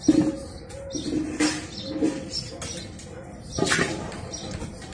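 Short knocks and clunks as a bottle of mustard oil is handled over an iron kadhai on a wood-fired mud stove, the sharpest about a third of a second in, then a brief splash about four seconds in as the oil pours into the empty pan.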